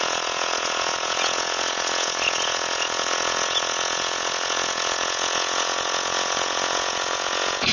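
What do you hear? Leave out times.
Diesel engine driving the water pump for well jetting, running steadily.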